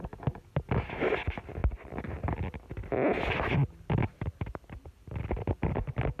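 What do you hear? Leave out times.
Handling noise from a phone being moved by hand: irregular rustling and rubbing against fabric.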